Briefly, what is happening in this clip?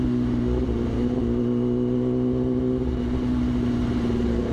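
Kawasaki ZX-10R's inline-four engine running.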